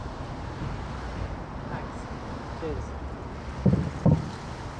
Wick Lane, London Borough of Tower Hamlets, UK - walk along canel, under bridge, Wick Lane
Greater London, UK, 14 March 2012